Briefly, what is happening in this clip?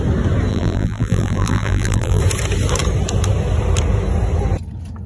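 Paper bag and plastic wrapper rustling and crinkling as hands open them, with many small sharp clicks over a steady low rumble.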